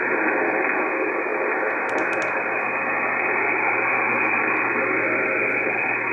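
Reuter RDR54 communications receiver giving out a steady, muffled hiss of band noise in lower sideband on the 40-metre band, tuned between stations with no signal. A few faint static clicks come through about once a second.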